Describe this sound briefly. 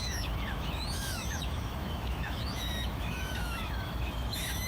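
Small songbirds singing and calling: many short chirps and whistles, one after another, over a steady low rumble.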